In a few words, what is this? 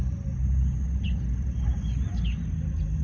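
rooster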